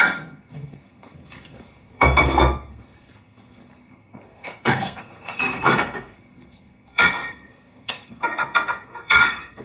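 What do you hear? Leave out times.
Dishes and drinking glasses clinking and clattering as they are lifted from a wire dish rack and set down on a plate on the counter. There are several separate bouts of sharp clinks, each with a brief ringing.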